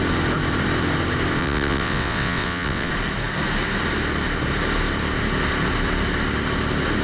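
Lexmoto ZSX-F motorcycle engine running while riding, with wind rushing over the microphone. The engine note eases off about one and a half seconds in and builds again in the second half.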